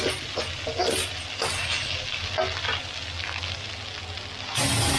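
Duck and holy basil stir-fried with rice in a hot pan: sizzling, with a spatula scraping and clicking against the pan several times. A louder burst of noise comes near the end.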